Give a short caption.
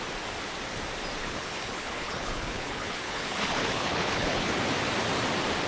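Sea surf breaking offshore and washing up a flat sandy beach.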